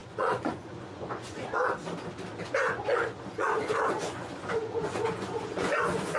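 A dog barking repeatedly: about ten short barks, some in quick pairs and runs.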